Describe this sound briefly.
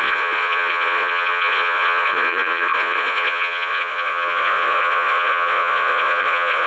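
Underwater ambience picked up by a waterproof camera.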